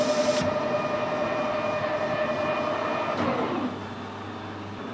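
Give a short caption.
Metal lathe turning a metal bar: a few clicks and knocks over the spindle hum.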